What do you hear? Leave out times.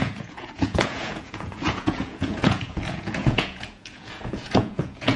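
Cardboard shoebox and its wrapping being handled: continuous rustling and crackling.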